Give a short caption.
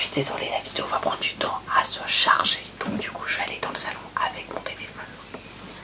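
A boy whispering in French close to the microphone, in short phrases with brief pauses.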